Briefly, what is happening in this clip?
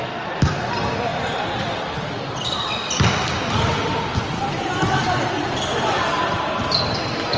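Volleyball being struck and bouncing on the court in a large sports hall.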